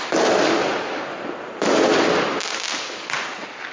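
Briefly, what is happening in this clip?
A 12-shot consumer fireworks cake with 0.8-inch tubes firing in quick succession: a string of sharp bangs as the shells lift and burst, each dying away in a crackling tail from the crackler effects.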